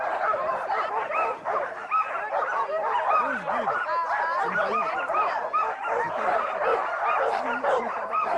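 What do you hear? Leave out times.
A team of sled dogs barking, yipping and whining all at once in a dense, unbroken chorus of overlapping high calls.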